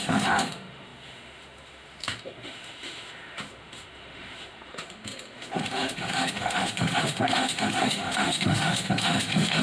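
Stone roller of a shil-nora grinding slab rubbed back and forth over fried peanuts, grinding them to a paste in quick rhythmic scraping strokes. The strokes stop about half a second in, with two light knocks during the lull, and start again around five and a half seconds in, stopping just before the end.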